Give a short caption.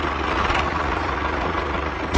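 Mini DIY tractor running steadily as it drives along pulling a cultivator, an even running sound with a faint steady high hum.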